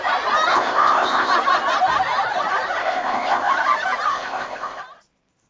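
Laughter from several people at once, chuckling and snickering, that cuts off suddenly about four and a half seconds in.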